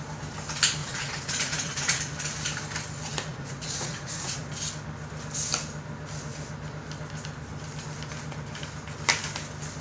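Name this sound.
handling noise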